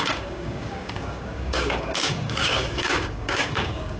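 Plastic puzzle chips of a Hide and Seek Safari logic game being fitted onto the plastic game board: a series of light plastic clicks and clacks, most of them in the second half.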